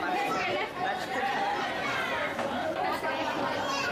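Crowd chatter: many people talking at once, their voices overlapping steadily.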